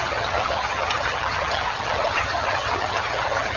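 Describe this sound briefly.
Shallow stream flowing steadily, a constant rushing of water with a few faint clicks.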